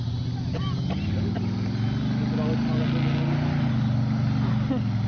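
A 1971 Plymouth Valiant's built 360 V8, with headers and a roller cam, running loud as the car drives away. Its pitch climbs a little early on and then holds steady. Brief shouts break in about half a second in.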